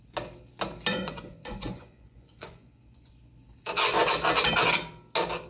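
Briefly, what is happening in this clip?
A knife sawing back and forth through a steak in a cast-iron skillet, its blade scraping the pan: a few short strokes.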